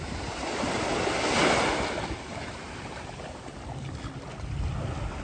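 Small sea waves washing onto the shore, with wind rumbling on the microphone. One wash swells up louder about a second in.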